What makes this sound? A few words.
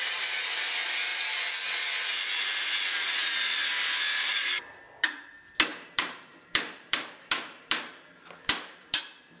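angle grinder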